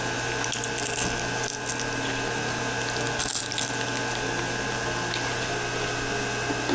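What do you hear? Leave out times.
Close-miked eating sounds: wet chewing and squishing of noodles, with scattered short clicks as a metal fork scrapes and taps on a wooden board, over a steady low hum.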